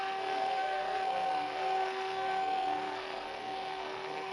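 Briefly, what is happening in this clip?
Electric RC helicopter in flight: the Esky 005 CP2 with a King shaft-drive tail and a 3100 kV brushless motor. It gives a steady whine of the motor and gears, with the rush of the main rotor blades holding an even pitch throughout.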